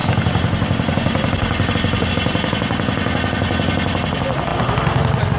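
Boeing CH-47J Chinook tandem-rotor helicopter hovering: the fast, steady beat of its two rotors over the engine noise, growing louder about five seconds in.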